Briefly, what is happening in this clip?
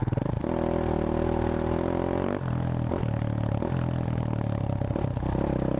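Enduro dirt-bike engine running under load, heard close from a camera on the bike, its revs rising and falling with the throttle and gear changes, with a few sharp knocks along the way.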